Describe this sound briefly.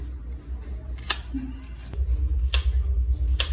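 Kitchen knife slicing garlic cloves on a plastic cutting board.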